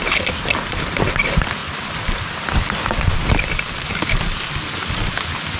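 Rain falling: a soft steady hiss with irregular sharp taps of drops landing close by, several a second.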